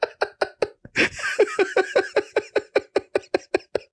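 Hearty laughter: a man laughing hard in a fast, even run of short 'ha' pulses, about six a second.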